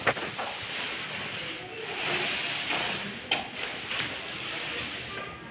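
Paint roller on a long pole being rolled over a wall: a soft hissing swish that swells and fades with the strokes, with a few light clicks.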